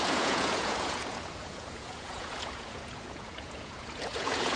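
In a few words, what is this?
ocean waves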